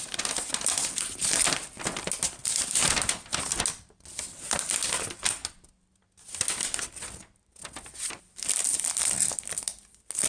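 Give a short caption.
Clear plastic bag around a stack of paper instruction manuals crinkling as it is handled, along with rustling of folded paper leaflets, in irregular bursts.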